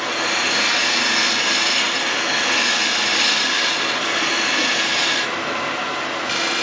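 A gouge cutting a spinning segmented wooden vase on a wood lathe: a steady hissing scrape as shavings are peeled off the wood.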